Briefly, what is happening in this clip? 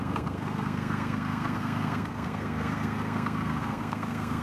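Diesel locomotive of a miniature railway hauling a passenger train, its engine running steadily under way.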